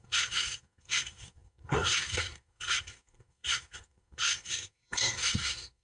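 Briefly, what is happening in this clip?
Trampoline springs and mat sounding with each bounce.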